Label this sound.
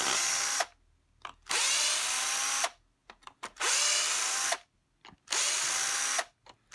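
cordless drill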